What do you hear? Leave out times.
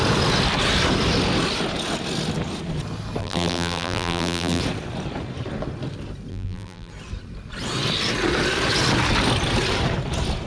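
Arrma Kraton 8S brushless electric RC monster truck driving hard over loose dirt and rock, its motor and tyres rising and falling in repeated surges as it speeds up, slows and climbs.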